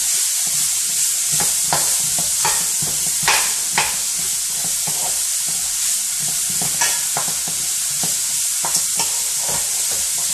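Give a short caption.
Sliced onion sizzling as it fries in a hot pan, a steady hiss.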